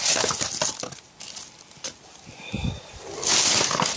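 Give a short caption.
Plastic rubbish bags rustling and crinkling in a few short bursts as they are rummaged through by hand.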